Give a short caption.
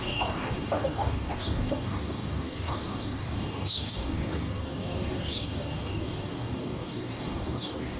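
Backyard chickens clucking softly and sporadically, with three short, high bird chirps that fall in pitch.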